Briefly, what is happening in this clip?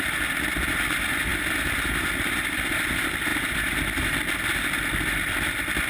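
Steel runners of a 1939 bobsleigh running at speed down an iced bob track, a loud, steady rushing and rumbling noise mixed with wind.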